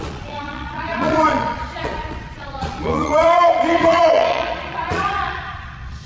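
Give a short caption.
Basketballs bouncing on a gym floor and slapping into hands.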